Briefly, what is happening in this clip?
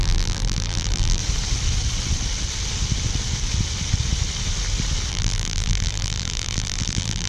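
Octopus frying in oil in a wok over a wood fire: a steady sizzle, with low wind rumble on the microphone.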